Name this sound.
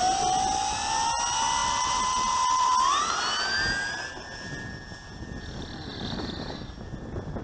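model airplane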